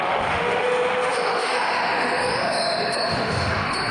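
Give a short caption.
Basketball game on a gym court: a ball bouncing in a few low thuds, with many short high squeaks of sneakers on the hardwood over a steady background of voices.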